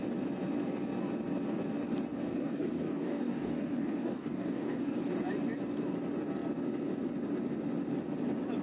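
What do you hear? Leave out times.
Airliner cabin noise in flight, heard from a window seat: the jet engines and airflow make a steady, even hum with faint tones over it as the aircraft climbs.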